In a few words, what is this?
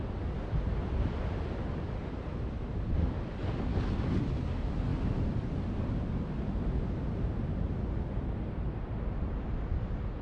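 ocean waves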